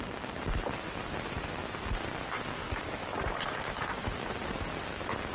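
Hiss and crackle of a worn 1930s optical film soundtrack, with scattered faint clicks and pops.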